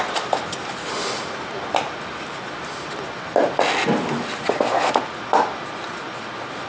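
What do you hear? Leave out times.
Drag-chute fabric rustling, with irregular light clicks and knocks of the small chute canister, as the chute is packed into it by hand.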